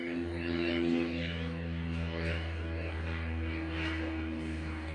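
A steady, low mechanical drone with a pitched hum, swelling about a second in and then slowly fading.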